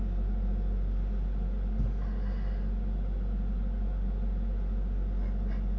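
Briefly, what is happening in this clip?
A lampworking bench torch burning with a steady low rumble as glass rods are heated in its flame.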